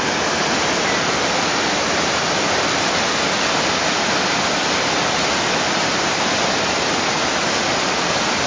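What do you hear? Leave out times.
Rushing white water from river rapids and a waterfall, a steady, even rush that does not change.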